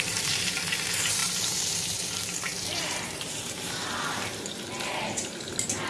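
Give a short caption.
Fish frying in hot oil in a pan: a steady sizzle with dense crackling and spattering pops.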